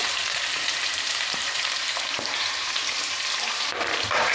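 Sliced onions sizzling in hot oil in a nonstick wok, an even hiss with scattered crackles. A few louder knocks come near the end.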